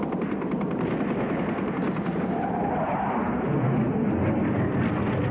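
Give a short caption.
Heavy gunfire: a dense, continuous din of rapid shots overlapping one another, like automatic weapons firing in battle.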